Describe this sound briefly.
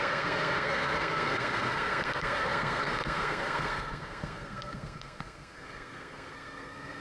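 Motorcycle under way at speed, heard from an action camera on the bike.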